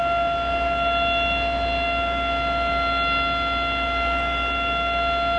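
Outdoor siren sounding, holding one steady high tone with no rise or fall.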